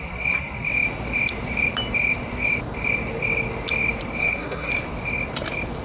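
Cricket chirping: a steady run of short high chirps, about two and a half a second, that stops near the end, used as the comedy 'crickets' effect for an empty silence. A few faint clicks are scattered through it.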